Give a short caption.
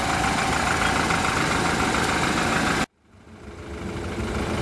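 BMW N20 turbocharged 2.0-litre four-cylinder engine of a 2013 BMW X3 xDrive28i running steadily at idle.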